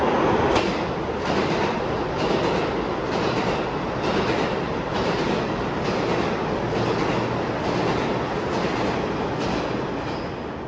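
New York City subway train running on the IND Queens Boulevard Line, its wheels clacking over rail joints about once a second over a dense rumble. The sound fades away near the end as the train moves off.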